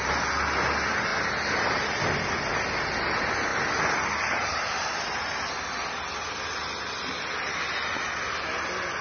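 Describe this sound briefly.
Oxy-fuel cutting torch on a CNC plate-cutting machine burning through steel plate: a steady hiss from the cutting-oxygen jet and flame, with no break.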